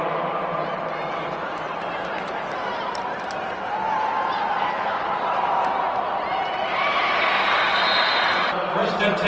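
Stadium crowd of spectators: a steady din of many voices with scattered shouts and a few claps, swelling about three and a half seconds in as a play runs.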